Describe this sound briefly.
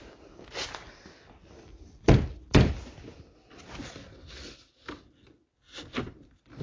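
A 2013 Mercedes-Benz C300's door trim panel being pressed and knocked onto the door so its retaining clips seat: a string of dull thumps and knocks.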